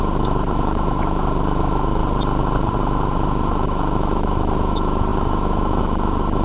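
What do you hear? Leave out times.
Steady, unchanging machine hum like an idling engine, with a constant high whine over it, from the running sewer-inspection camera equipment.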